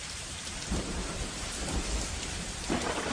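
An even, rain-like hiss that fades in, with a deep thunder-like rumble building from about half a second in.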